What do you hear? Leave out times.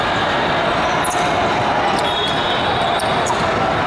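The loud, steady din of basketball play in a large hall: balls bouncing, sneakers squeaking and a blend of many voices.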